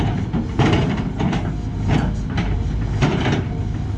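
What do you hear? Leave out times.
Sany SY215C crawler excavator working: its diesel engine and hydraulics run steadily, with frequent clanks and scrapes as the bucket grades a slope of dirt and stones.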